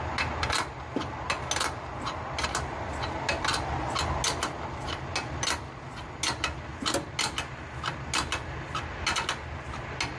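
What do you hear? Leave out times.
Wrench work on the nuts of a brake vacuum booster.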